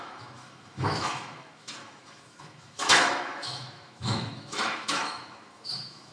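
Squash rally: the ball is struck and smacks off the court walls every second or two, each sharp hit echoing round the enclosed court.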